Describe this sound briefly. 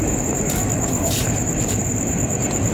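Insects chirring: a steady high-pitched drone, over a low rumble.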